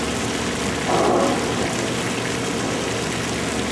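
Distant heavy earthmoving machine's diesel engine running, heard as a low steady rumble under an even hiss, with a brief louder sound about a second in.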